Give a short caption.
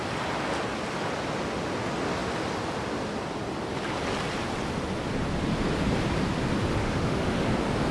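Ocean surf breaking on a sandy beach, the waves rushing in and washing out.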